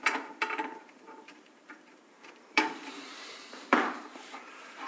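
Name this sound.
kit parts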